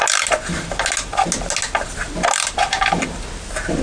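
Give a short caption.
Hand ratchet clicking in short back-and-forth strokes as a socket turns a bolt on an automatic transmission pan.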